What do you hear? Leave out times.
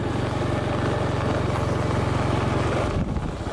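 Motorcycle engine idling steadily.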